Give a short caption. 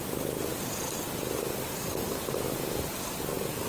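Domestic cat purring close up, a steady rasp that swells and eases with its breathing.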